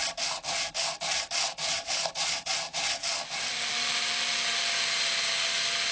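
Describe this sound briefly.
A small steel knife part rubbed back and forth by hand on sandpaper over a wood block, in rapid rhythmic strokes.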